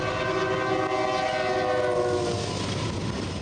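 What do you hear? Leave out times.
Air horn of a Norfolk Southern GE C40-9 freight locomotive blowing the grade-crossing signal: long, long, short, long. The blasts get louder as the train nears.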